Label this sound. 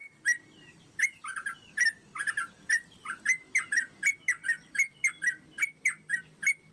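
bulbul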